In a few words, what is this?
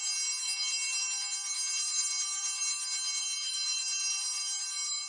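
altar bell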